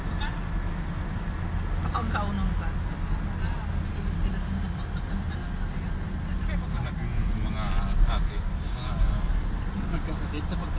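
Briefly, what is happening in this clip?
Steady low rumble of road and engine noise inside a car cruising on an expressway, with faint voices in the cabin now and then.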